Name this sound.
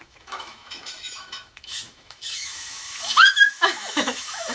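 child voice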